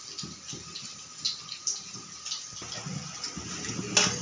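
Bottle-gourd and besan fritters (lauki bhajiya) deep-frying in hot oil in a kadai: a steady sizzle with many small crackles, and a louder burst of sizzling about four seconds in.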